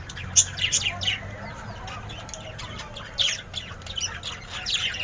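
A flock of budgerigars chattering: many quick, overlapping chirps and warbles, with one sharp louder chirp about half a second in.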